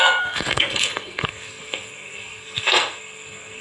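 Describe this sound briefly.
Steel mug and aluminium kadai knocking together as oil is poured and the mug is set down on the steel stovetop.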